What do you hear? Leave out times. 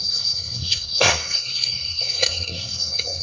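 A knife blade knocking and scraping at a durian trunk's bark, cutting out a stem-canker wound.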